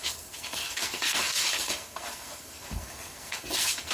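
Rustling and clicking handling noises as the prop's plastic step pad and its cord are picked up and moved, with a dull thump about three seconds in and a sharper knock near the end.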